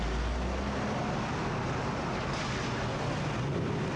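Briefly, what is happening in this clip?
Car engines in city traffic.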